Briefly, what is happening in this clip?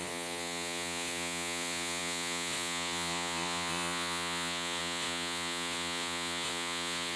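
Mountain stream rushing over a small rocky cascade: a steady, continuous rush and splash of falling water.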